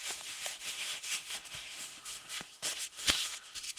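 Pokémon trading cards being handled and flipped through by hand: light rustling and small card-on-card clicks, with one sharper snap about three seconds in.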